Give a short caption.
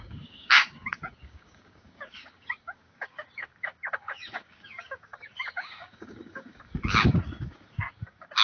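A flock of rose-ringed parakeets calling with high screeches and rapid chatter, with several bursts of wing flapping as birds take off and land.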